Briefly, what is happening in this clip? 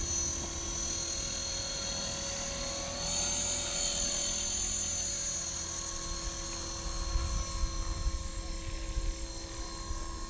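450-size electric RC helicopter in flight: the steady high whine of its motor and gears with the rotor whirring, the pitch shifting slightly as it manoeuvres.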